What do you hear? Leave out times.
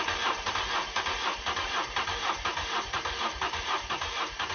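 BMW R1100GS's air/oil-cooled boxer twin starting for the first time after four years laid up.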